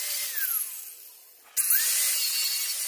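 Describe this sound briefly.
Angle grinder with a red abrasive disc grinding rust off a steel scissor jack's arms.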